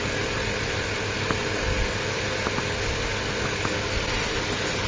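Steady low hum and hiss of room noise, with a few faint taps and scratches from a whiteboard marker writing on a whiteboard card.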